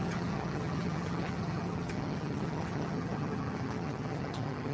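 A steady low mechanical hum of a running motor, with a few faint clicks.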